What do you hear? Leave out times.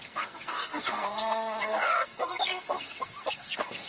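A flock of hens and a rooster clucking as they feed.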